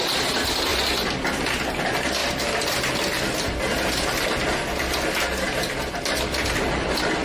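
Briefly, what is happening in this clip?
Heavy hail pelting a wooden deck and a glass door: a dense, rapid clatter of hailstone hits over wind.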